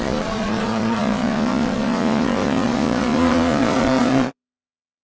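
Car engine running under acceleration, its pitch rising slowly and steadily; it cuts off suddenly shortly before the end.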